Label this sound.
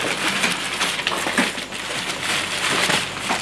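paper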